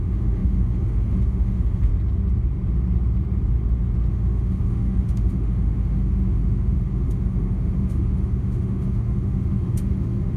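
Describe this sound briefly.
Cabin noise inside an Airbus A320 rolling along the runway after landing: a steady low rumble from the jet engines and the wheels on the runway.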